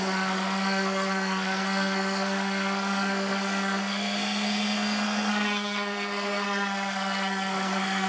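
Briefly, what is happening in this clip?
Electric random orbital sander with 220-grit paper running steadily as it sands a thin luan plywood throat plate flush.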